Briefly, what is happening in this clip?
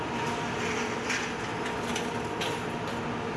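Steady mechanical drone with a constant low hum, with a few short clicks and rattles scattered through it.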